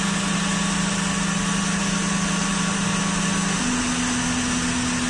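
NEJE Master 2 Plus laser engraver's stepper motors humming steadily as they drive the laser head during engraving; the hum's pitch shifts higher about three and a half seconds in.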